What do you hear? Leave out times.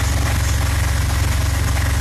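1969 Dodge A100 van's 318 V8 idling steadily as it warms up after a cold start.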